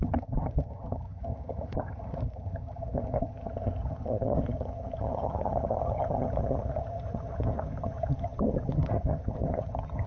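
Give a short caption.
Muffled underwater sound picked up by a submerged action camera: a steady low rumble of moving water against the housing, broken by scattered clicks and knocks.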